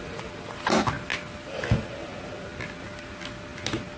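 A tarot deck being handled: cards drawn from the deck and one laid down on the cloth-covered table. There is a sharp card click about a second in, then a few faint ticks and a soft thump.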